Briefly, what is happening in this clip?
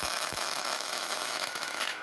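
MIG welding arc crackling and sputtering from a Multipro MIG-MMA/TIG 160 A-SC welder running 0.8 mm solid wire with shielding gas.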